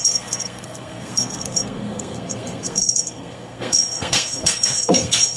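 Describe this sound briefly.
A small bell jingling in quick, irregular bursts as a kitten's toy is shaken and thrown.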